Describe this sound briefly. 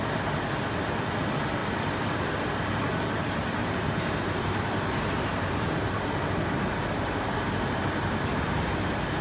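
Steady workshop background noise with no distinct tone.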